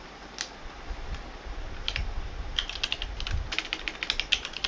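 Typing on a computer keyboard: a couple of single keystrokes, then a quick run of keystrokes in the second half.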